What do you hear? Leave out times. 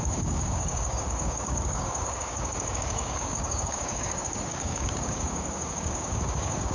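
Insects trilling steadily in a high, fast-pulsing chirr, over a low rushing noise.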